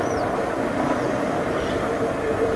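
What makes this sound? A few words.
cog railway train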